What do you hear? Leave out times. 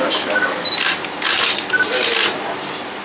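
Camera shutters clicking several times with a few short beeps, as photos are taken of a posed group, over low murmured talk.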